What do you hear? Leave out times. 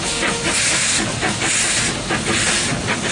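Henschel 'Fabia'-type narrow-gauge steam locomotive sounding its whistle.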